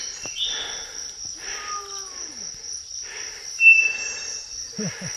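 Steady high-pitched insect drone, like crickets, with soft repeated rustling of steps over dry pine needles and a brief high chirp about three and a half seconds in.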